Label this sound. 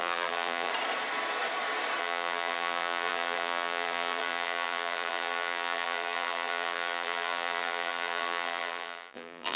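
torch flame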